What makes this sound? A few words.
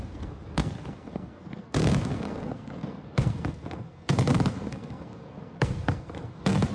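fireworks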